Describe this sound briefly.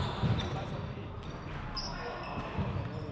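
Doubles badminton play on a wooden sports-hall floor, echoing in the large hall: repeated sharp racket strikes on the shuttlecock, thudding footsteps and short high shoe squeaks.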